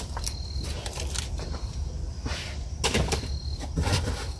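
Small packaged craft items being handled and sorted in a box: a string of light, irregular clicks and plastic rustles.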